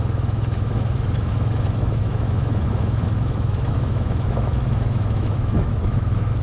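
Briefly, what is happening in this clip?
ATV engine running steadily as the quad rides along a gravel track, a constant low hum with tyre and gravel noise over it.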